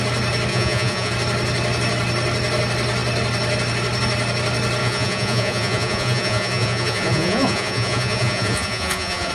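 Metal lathe running with a steady hum as its cutting tool turns down a thin metal rod held in the chuck. The spindle is switched off near the end: the hum cuts off about eight and a half seconds in.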